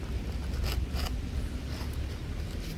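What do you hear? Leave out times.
A tortoise shuffling in a burrow of dry, crumbly clay soil: scattered scrapes and crunches of shell and soil.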